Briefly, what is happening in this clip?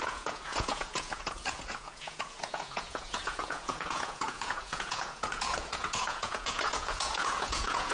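A ridden horse's hooves clip-clopping on paving stones at a walk, a steady run of hoofbeats that grows louder and softer as the horse passes back and forth.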